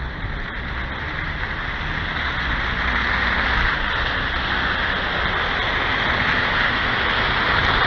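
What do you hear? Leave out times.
City street traffic.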